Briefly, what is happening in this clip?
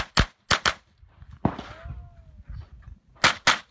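9mm AR9 pistol-caliber carbine firing in quick pairs and short strings.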